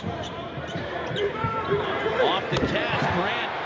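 Basketball arena crowd noise with sneakers squeaking on the hardwood court and a ball being dribbled during a half-court possession. The crowd grows louder through the second half.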